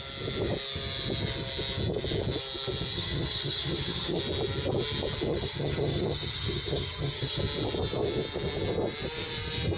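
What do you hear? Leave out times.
An autogyro's propeller engine drones steadily as it flies past overhead, its whirring rotor and the buzz of the engine mixed together.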